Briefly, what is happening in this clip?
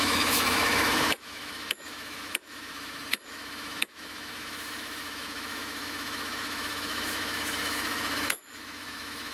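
Steady hum of an idling tractor engine.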